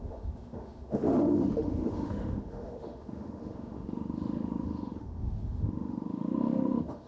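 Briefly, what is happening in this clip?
Tiger roaring.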